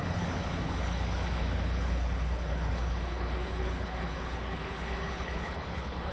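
A train pulling away: a low, steady rumble of engine and wheels that slowly fades as it draws off.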